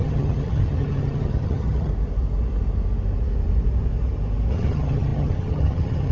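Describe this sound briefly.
Minibus engine and road noise heard from inside the cab while under way: a steady, loud low drone with a constant engine hum.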